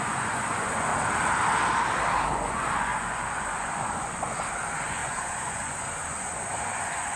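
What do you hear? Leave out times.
A vehicle passing by.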